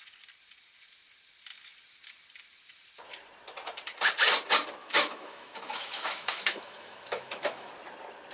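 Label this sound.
hand tools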